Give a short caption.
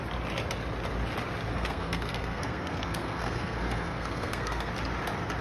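Electric model train running along its track.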